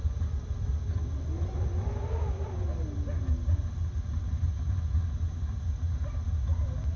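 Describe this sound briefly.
Snowstorm wind with a steady low rumble, and wolves howling: several long howls that glide up and down.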